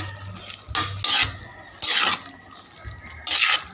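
A utensil scraping and stirring in a metal wok as noodles and shredded vegetables are tossed: three scraping strokes, roughly a second or more apart.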